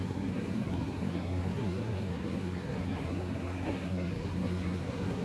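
A steady low mechanical hum over even background noise.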